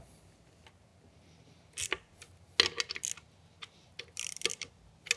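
Irregular metallic clicks and taps of a hand tool working the bolts on a cast roof-drain clamping ring as they are snugged down, starting about two seconds in and coming in short clusters.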